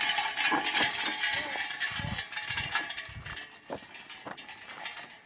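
Cowbells on a team of Milking Shorthorn oxen clanking and ringing as the oxen pull a cart, fading steadily away. Three dull low thuds come around the middle.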